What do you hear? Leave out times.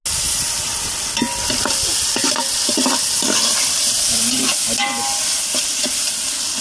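Onions, tomatoes and ginger-garlic paste frying in oil in a large aluminium pot, sizzling steadily, while a slotted metal ladle scrapes and clinks against the pot as the masala is stirred.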